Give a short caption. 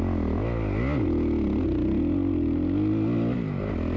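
Honda CRF450R motocross bike's single-cylinder four-stroke engine running hard on a lap. The revs climb and drop again and again as it accelerates and backs off.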